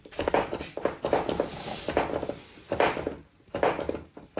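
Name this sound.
knocks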